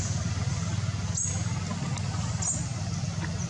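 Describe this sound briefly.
A motor vehicle engine running steadily: a low, evenly pulsing rumble.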